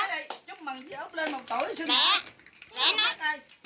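Young children's high-pitched voices in short, unworded stretches, rising and falling in pitch.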